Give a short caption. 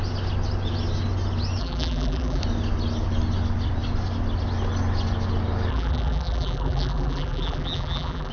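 Small birds chirping, with many short high calls scattered throughout, over a steady low hum.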